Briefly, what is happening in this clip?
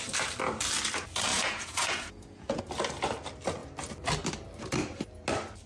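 Vegetable prep at a kitchen sink: a string of light clicks and knocks as chopped vegetables and plastic storage boxes are handled.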